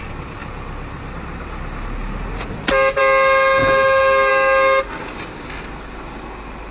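A vehicle horn blares for about two seconds, with a brief break just after it starts, as a car collides in front of the camera vehicle; it begins with a sudden sharp knock. Steady road and engine noise runs underneath.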